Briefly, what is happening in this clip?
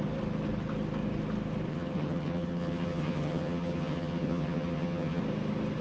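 Atlas lathe running steadily with a level hum while turning a plastic hammer head.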